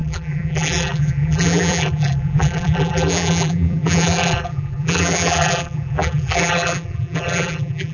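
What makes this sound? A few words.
ice scraping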